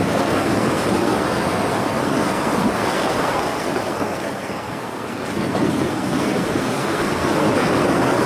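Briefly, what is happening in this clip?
Ocean surf.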